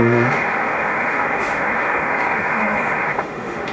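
Icom IC-7300 HF transceiver's speaker giving a steady hiss of band noise on 20 m sideband while the VFO is tuned, with no station coming through. The band seems to have died. The hiss is cut off at the top by the narrow SSB filter and drops noticeably a little after three seconds in.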